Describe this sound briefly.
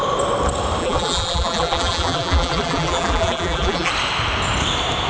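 Handballs bouncing on a hard sports-hall floor during training drills, with scattered short high squeaks from shoes on the court.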